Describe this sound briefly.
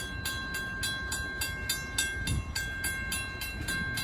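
First-generation WCH mechanical grade-crossing bell ringing with rapid, steady strikes, over the low rumble of a freight train of tank cars at the crossing.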